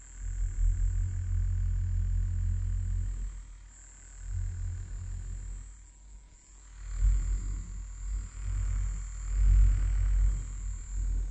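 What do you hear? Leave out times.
Silicone facial cleansing brush rubbed over a furry microphone windscreen, giving deep, muffled rumbling strokes.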